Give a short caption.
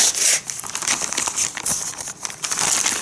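Orange plastic poly mailer bag crinkling as it is cut open with scissors and pulled apart: irregular rustling, crackling bursts.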